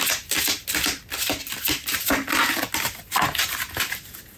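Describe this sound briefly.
A tarot deck being shuffled by hand.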